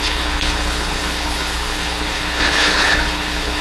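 Steady electrical mains hum: a low, even buzz with a ladder of overtones, with a faint click about half a second in.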